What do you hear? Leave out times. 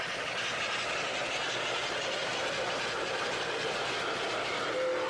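An O-gauge model Norfolk & Western J-class steam locomotive and its passenger cars roll past on three-rail track, with a steady clatter and rumble of wheels on rails.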